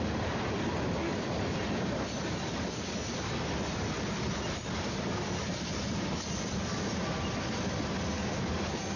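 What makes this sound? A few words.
freight train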